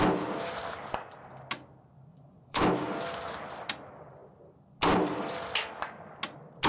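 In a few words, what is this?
rifle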